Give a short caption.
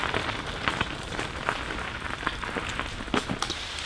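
Bicycle tyres rolling over a gravel forest path: a steady crunching crackle with many scattered small clicks.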